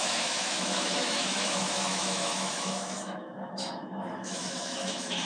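Water running from a tap, a steady rushing hiss that thins out briefly about midway and then comes back less evenly.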